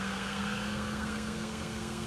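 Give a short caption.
Ford Mustang GT's V8 engine revving hard while drifting.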